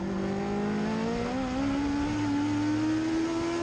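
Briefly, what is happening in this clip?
Race car engine heard from inside the cockpit, running hard around a short oval.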